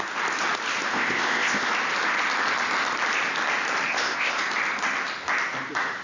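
Audience applauding, a dense steady clapping that thins to scattered individual claps near the end.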